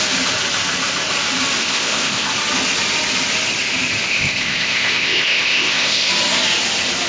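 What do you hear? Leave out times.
The circular head saw of a 1903 Port Huron sawmill, belt-driven by a Reeves 13 HP steam traction engine, cutting through a large log.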